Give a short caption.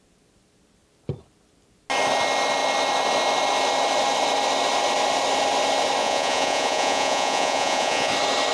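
A few light handling clicks.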